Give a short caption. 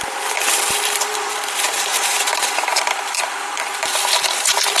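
Handling noise of sandals being picked up, moved and set down on a wooden desk: scattered light taps and rustles.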